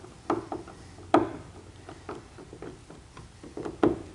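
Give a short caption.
Irregular sharp knocks and clicks of hand tools and hardware as the front panel of a hard-folding tonneau cover is opened and the windseal rail bolts are tightened against the striker bracket.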